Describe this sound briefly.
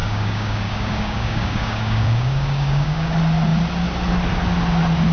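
A small engine running steadily.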